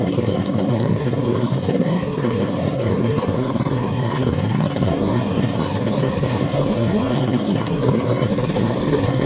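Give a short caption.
A small engine running steadily at an unchanging idle, with an even drone of layered tones.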